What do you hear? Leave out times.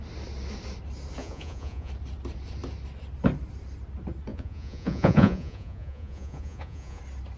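Paper towel rustling and crinkling as small oily metal parts of a chainsaw's recoil starter are wiped clean, with light clicks and taps of parts and tools on a workbench.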